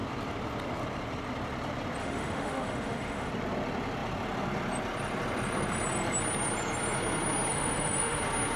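Fire engine's diesel engine running as the truck rolls slowly toward the listener, growing gradually louder.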